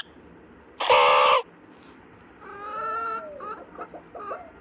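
Domestic rooster calling: a short loud call at the very start and a longer one about a second in. Softer calls that waver in pitch follow from about two and a half seconds in.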